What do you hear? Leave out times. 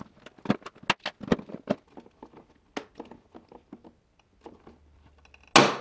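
Hand pop-rivet tool setting rivets in a seat pan: a run of irregular squeezing clicks and sharp snaps as the tool is worked and the rivet mandrels break.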